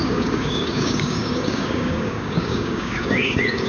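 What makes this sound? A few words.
bird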